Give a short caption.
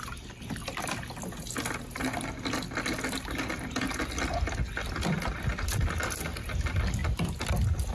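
Water splashing, trickling and being poured in a plastic toy water table as small cups scoop and tip it, with many small splashes and knocks.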